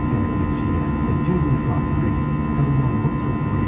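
Steady jet airliner cabin noise in flight: a continuous low engine and airflow rumble with a steady hum tone over it.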